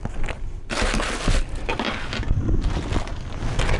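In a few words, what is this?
plastic bag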